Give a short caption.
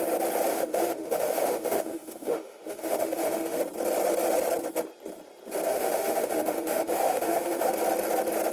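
Cardboard belt being driven by an electric motor's roller beneath it, a steady, crazy loud rattling scrape that briefly drops out a few times.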